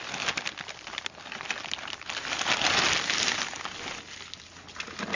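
Plastic bag of potting soil crinkling and rustling as it is handled, loudest about three seconds in.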